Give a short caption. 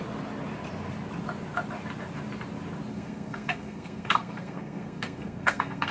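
Keys of a Razer BlackWidow Ultimate 2016 mechanical keyboard being typed on. Scattered single key clicks come first.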